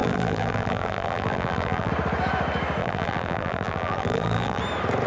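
Dirt bike engine revving up, running at a steady pulsing speed, then revving again near the end.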